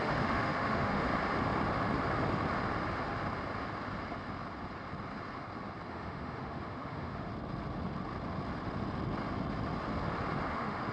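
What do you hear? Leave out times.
A car driving on an asphalt road, heard from inside the cabin.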